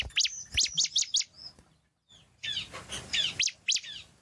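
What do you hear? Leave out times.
Bar-winged prinia (ciblek) singing.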